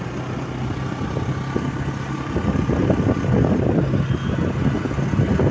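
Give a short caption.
Motor scooter engine running steadily while riding.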